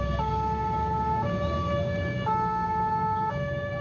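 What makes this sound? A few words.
siren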